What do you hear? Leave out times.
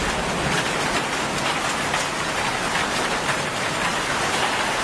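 Heavy rain falling steadily, pattering on a wet asphalt road and the roadside foliage, with faint low rumbles now and then.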